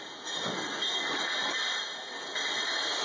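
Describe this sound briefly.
An automatic bottle labelling machine running, with frequent irregular knocks and clinks of glass bottles moving along its conveyor.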